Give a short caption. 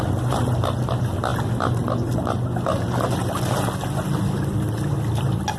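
A flock of American coots splashing and jostling in shallow water as they crowd together, with many small splashes and sharp clicks scattered throughout over a steady low rumble.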